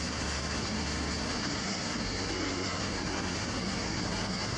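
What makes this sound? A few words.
torrent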